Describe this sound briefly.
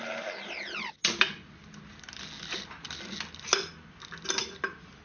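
Electric drill running steadily as a twist bit bores through steel plate.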